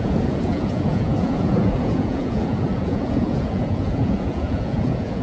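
Steady low rumble of a cabin cruiser's engines and the churn of its wake as it motors past close by.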